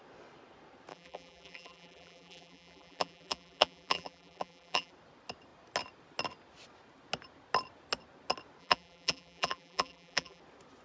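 Steel tool chipping into rock, about twenty sharp ringing strikes in a quick, uneven rhythm that start about three seconds in and stop about ten and a half seconds in, with one last knock near the end.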